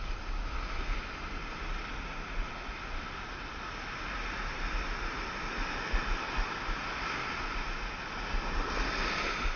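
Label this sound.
ocean surf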